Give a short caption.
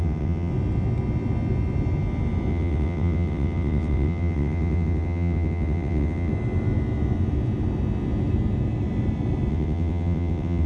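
Cabin noise of an Airbus A321 climbing after takeoff, heard by the over-wing window seat: a steady jet engine roar with a heavy low rumble and a few faint steady whining tones.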